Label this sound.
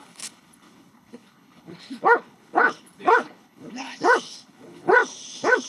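dog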